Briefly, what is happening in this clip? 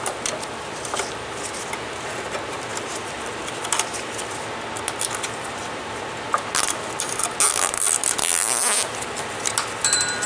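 Nylon cable tie ratcheting as it is pulled tight around a bundle of oxygen-sensor wires.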